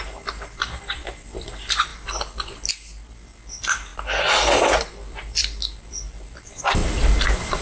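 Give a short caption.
Close-miked eating: a person chewing mouthfuls of rice with hilsa fish curry, with many small wet mouth clicks throughout and a couple of longer smacking noises.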